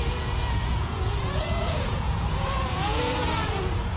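Two quadcopter racing drones, Bugs 8 Pro builds on Wizard X220 frames, flying overhead. Their motors and propellers give a faint whine that rises and falls in pitch with the throttle, over a low wind rumble on the microphone.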